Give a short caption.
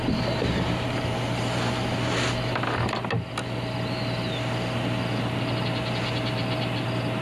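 Splashing and knocking at the side of a kayak as a just-landed smallmouth bass is let go into the lake.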